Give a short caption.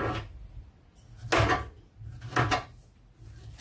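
Kitchen knife cutting strawberries on a plastic chopping board.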